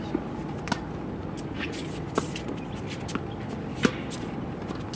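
Tennis balls bouncing on a hard court and being struck by rackets: a few sharp, separate pops spread through, the loudest about four seconds in.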